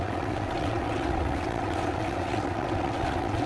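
A steady low hum and hiss, with faint soft squishes of a hand mixing chopped onion, tomato and mashed roasted eggplant in a bowl.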